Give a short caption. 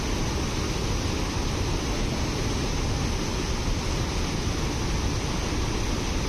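Hogenakkal Falls on the Kaveri River in full flow: a steady, loud rush of heavy water pouring over the rock ledges into the gorge.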